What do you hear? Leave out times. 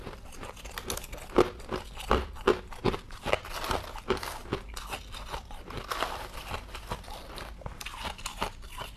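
Thin pieces of frosty pink ice being bitten and chewed, a dense run of sharp crunches and cracks of breaking ice.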